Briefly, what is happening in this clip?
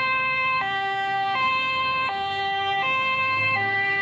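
Dutch fire engine's two-tone siren, regularly alternating between a high and a low note, over the truck's engine hum.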